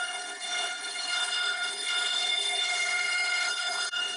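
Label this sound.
CNC router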